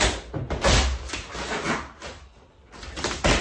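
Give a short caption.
Vinyl wrap film being handled, stretched and pressed onto a car body by hand.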